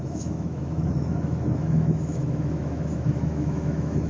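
Engine and road noise of a vehicle driving along a mountain road, heard from inside the cab: a steady, even drone.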